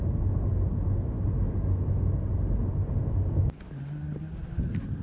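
Toyota car driving, heard from inside the cabin: a steady low engine and road hum. It cuts off suddenly about three and a half seconds in, giving way to a much quieter outdoor sound.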